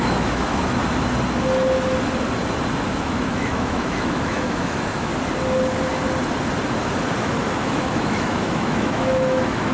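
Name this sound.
tram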